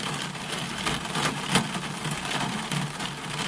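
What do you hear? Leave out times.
Steady rain falling, with many separate drop hits heard close by.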